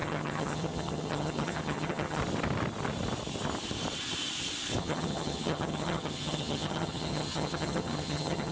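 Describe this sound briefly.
Eurocopter EC120 helicopter running on the ground with its main rotor turning: a dense, steady rotor and turbine noise with a high turbine whine that climbs slowly in pitch, as the engine spools up.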